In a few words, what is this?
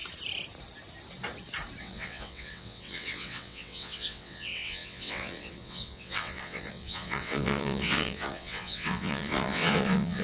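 insects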